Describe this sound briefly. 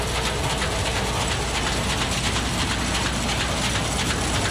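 Tractor-mounted combine harvester running while it cuts wheat: a steady low engine drone under a dense, even mechanical clatter.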